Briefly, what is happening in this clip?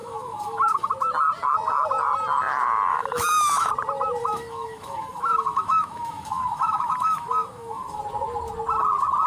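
Zebra doves (perkutut) singing.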